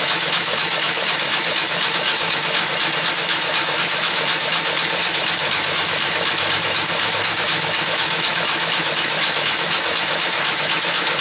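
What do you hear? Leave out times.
Industrial cylinder-arm leather sewing machine stitching thick leather at high speed with a #24 needle and 207 thread, its needle and feed mechanism running in a fast, even, unbroken rhythm.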